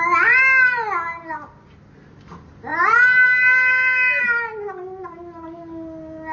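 Grey cat yowling in long drawn-out meows as a hand reaches toward its head: one that rises and falls about half a second in, a longer one of about three seconds starting about two and a half seconds in that slides down in pitch, and another starting near the end.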